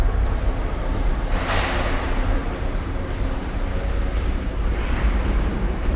Grünau, Berlin - S-Bahn, station ambience
S-Bahn station, Grünau near Berlin, station ambience, Sunday afternoon
(SD702, DPA4060)